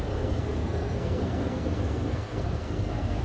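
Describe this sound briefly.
International semi truck's MaxxForce 13 diesel engine running with a steady low drone, heard inside the cab as the truck turns around and rolls slowly across a lot.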